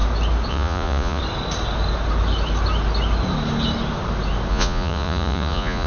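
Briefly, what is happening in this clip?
Outdoor ambience of a steady, high-pitched insect drone with scattered bird chirps. Now and then there is a sharp click of a small knife cutting shallots and turmeric against a stone mortar.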